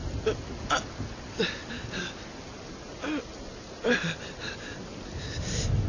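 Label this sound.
rain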